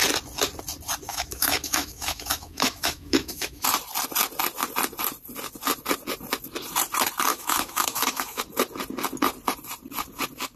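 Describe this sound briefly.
A person biting and chewing lumps of charcoal.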